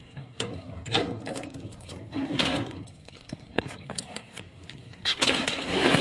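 Metal clicks and clanks of a padlock being handled on a shop's rolling steel shutter, then a loud scraping rattle about five seconds in that lasts around two seconds.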